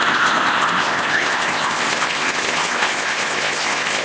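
Studio audience applauding, a steady dense patter of many hands clapping, in response to a comedy punchline.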